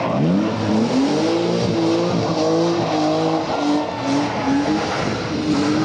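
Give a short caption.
Rally car engines running at high revs, the pitch climbing and dropping as they shift.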